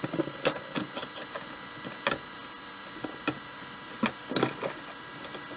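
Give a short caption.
Small steel parts and square tubing being handled and set down on a wooden workbench: scattered light clicks and knocks of metal on metal and wood, coming in short clusters.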